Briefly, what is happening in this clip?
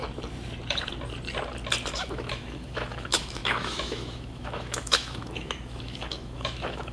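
Close-miked chewing of a mouthful of Korean bibim-men cold noodles, with wet mouth clicks.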